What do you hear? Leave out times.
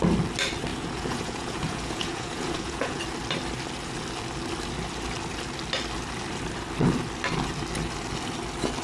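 Bell pepper strips sizzling in a frying pan while being stirred with a spatula.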